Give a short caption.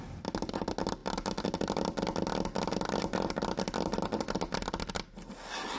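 Long fingernails rapidly tapping and scratching on a wooden tabletop, a fast, dense clatter of nail clicks.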